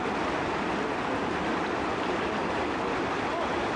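Steady rush of shallow river current flowing.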